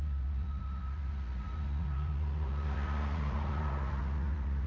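A construction vehicle's reversing alarm beeping in a regular series of single-pitch beeps over the steady low rumble of heavy machinery engines.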